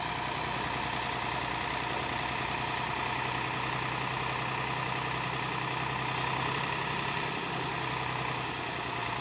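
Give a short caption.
Eicher 548 tractor's three-cylinder diesel engine running steadily while it drives the hydraulics that tip the loaded trolley bed.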